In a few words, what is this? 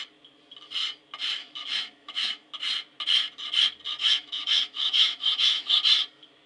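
file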